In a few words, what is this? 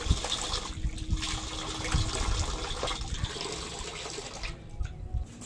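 water tap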